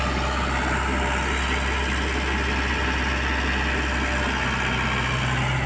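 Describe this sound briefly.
Komatsu PC75UU mini excavator's diesel engine running steadily as the machine works.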